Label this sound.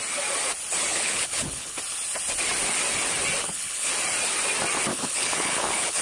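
angle grinder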